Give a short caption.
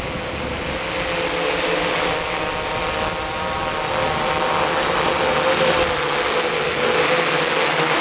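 Small camera drone's motors and propellers running with a steady whine that wavers slightly in pitch, heard from the aircraft's own camera, under a rushing hiss that swells and fades several times.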